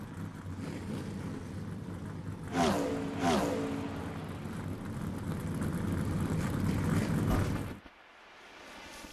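Race cars at speed: a steady engine drone, with two cars going by about a second and a half apart some two and a half seconds in, the pitch of each dropping as it passes. The sound drops off sharply near the end.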